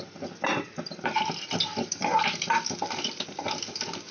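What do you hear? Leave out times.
Egg frying and being stirred with a spatula in a nonstick kadai: a loud, steady sizzle with frequent scraping clicks.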